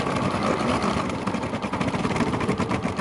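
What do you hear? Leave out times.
Computerized embroidery machine stitching yellow lettering onto fleece, its needle running in a fast, steady rhythm.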